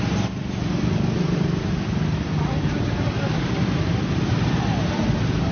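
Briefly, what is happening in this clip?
Motorcycles and motorcycle-sidecar tricycles running at walking pace close by, a steady low engine drone, with people talking among them.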